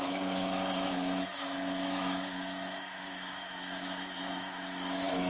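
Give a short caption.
Milling machine running.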